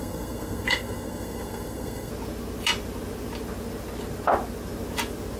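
Four light clicks and taps spread over several seconds, from hands pressing caramel around pecan pieces on a wax-paper-lined cookie sheet, over a faint steady hum.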